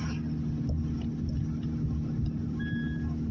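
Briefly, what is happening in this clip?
Steady engine and road noise heard from inside a moving car, a low rumble with a hum.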